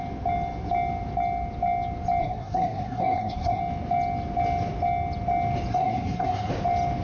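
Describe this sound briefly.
Japanese level-crossing warning bell ringing in an even, repeating ding.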